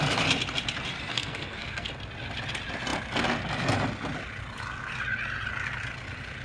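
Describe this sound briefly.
Battery-powered Trackmaster toy train running on plastic track.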